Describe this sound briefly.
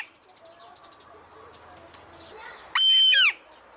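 Hawk screaming.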